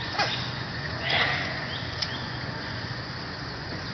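A macaque handling and eating plant stems: a few short rustles and a sharp click, with a slightly longer rustle about a second in, over a steady outdoor background hiss.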